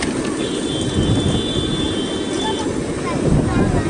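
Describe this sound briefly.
Street background of steady traffic and crowd noise.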